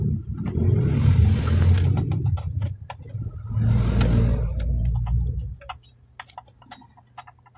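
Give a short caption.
Hands moving an amplifier's circuit board and wiring inside its metal chassis: scattered clicks and light rattles.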